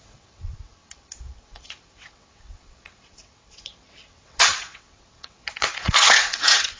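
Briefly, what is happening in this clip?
Small plastic containers handled and clicked, with pearl beads shaken out of a plastic container into a tray of slime.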